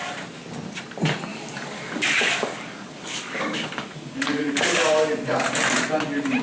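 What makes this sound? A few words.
walker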